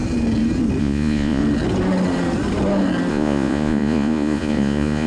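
A stand-up jet ski's Kawasaki 650SX two-stroke twin engine running under way, its pitch rising and falling as it goes, with water spray hissing along the hull.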